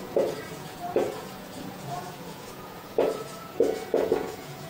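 Marker pen writing on a whiteboard: a handful of short, sharp taps and strokes as the letters go down, with quiet stretches between them.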